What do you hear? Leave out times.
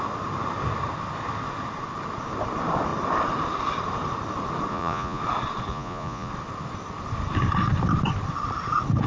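Sea surf washing against a rocky shore.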